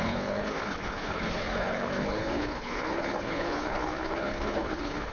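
KTM Super Adventure S motorcycle's V-twin engine accelerating hard through the gears. Its note rises in pitch and drops back at each of several upshifts.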